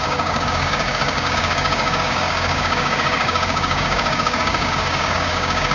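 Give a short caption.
Wood lathe running steadily, with a hand chisel cutting a spinning wooden blank and scraping off shavings.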